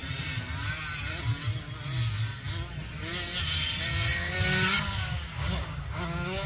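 Small motocross dirt bike engines revving up and down as they ride the track, the pitch climbing and dropping several times as they accelerate and shift. A heavy low rumble sits underneath throughout.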